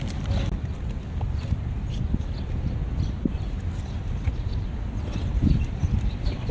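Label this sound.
outdoor ambience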